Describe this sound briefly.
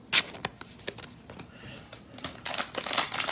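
A foil wrapper of a 2020 Topps Chrome WWE trading-card pack being torn open and crinkled by hand. A few faint clicks come first.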